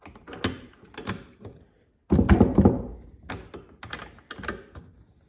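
Metal T-handle spark plug wrench clicking and knocking on a Stihl 026 chainsaw's spark plug as it is seated and turned to loosen the plug, with a louder thump about two seconds in.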